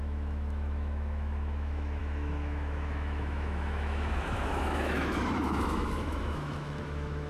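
A car passing by, its road noise swelling to a peak about five and a half seconds in and then fading, over a steady low hum.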